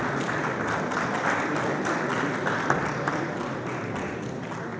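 Audience applause: dense clapping that tapers off over the last couple of seconds.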